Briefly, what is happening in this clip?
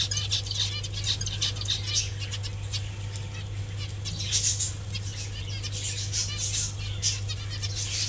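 A flock of small aviary finches chirping and fluttering, many short high calls overlapping without pause.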